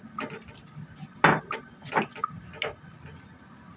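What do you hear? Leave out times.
Wooden spoon stirring garlic and spices in oil in a glazed clay tagine, scraping and clicking against the pot.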